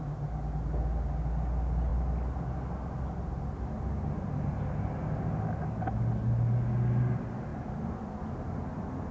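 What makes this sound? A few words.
rumble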